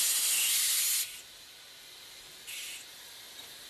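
Steam hissing loudly in a narrow-gauge steam locomotive's cab. The hiss cuts off suddenly about a second in, and a short second burst of hiss follows near three seconds.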